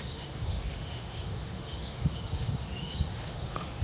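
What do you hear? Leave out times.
Outdoor field ambience: a steady low rumble of wind on the microphone, scattered short bird chirps and a few soft knocks.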